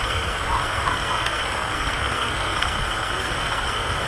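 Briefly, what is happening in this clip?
Steady background hum and hiss picked up by the recording microphone, with no speech.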